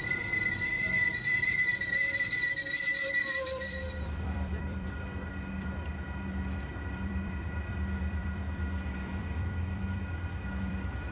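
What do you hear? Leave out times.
Metrolink bilevel passenger cars rolling past with a high, wavering wheel squeal.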